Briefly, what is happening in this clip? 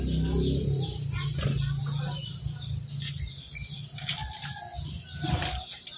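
Brown-chested jungle flycatcher singing.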